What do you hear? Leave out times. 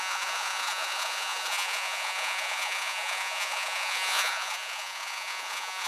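Heat gun blowing steadily at a solder-seal heat-shrink connector, melting its solder ring and shrinking the sleeve to join two thin wires.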